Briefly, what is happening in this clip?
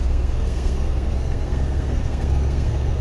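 Truck's diesel engine running steadily as it drives along, heard from inside the cab as a constant low hum with road noise.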